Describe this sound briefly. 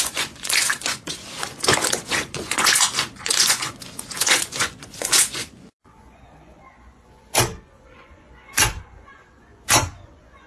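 Hands playing with slime.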